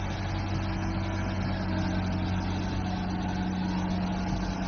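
Caterpillar 966F wheel loader's diesel engine running at a steady speed, its pitch holding constant.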